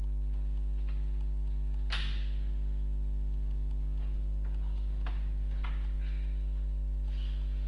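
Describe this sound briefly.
Loud, steady electrical mains hum at about 50 Hz with many overtones, an interference hum in the recording. A few faint knocks come through underneath.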